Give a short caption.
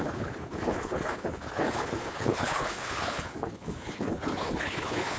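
Wind rushing over the microphone of a camera carried by a skier going downhill, rising and falling, mixed with the hiss of skis on snow.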